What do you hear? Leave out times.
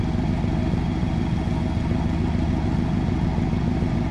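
Chevrolet Chevelle SS V8 idling steadily.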